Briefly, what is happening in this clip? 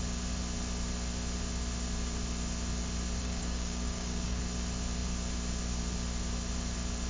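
Steady electrical hiss with a low mains hum underneath, unchanging throughout: line noise from a videotape playback with no recorded sound.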